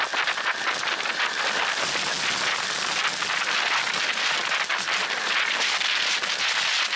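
Steady rushing noise with dense crackling from a camera microphone on a moving bicycle: wind and road vibration while riding along a paved path.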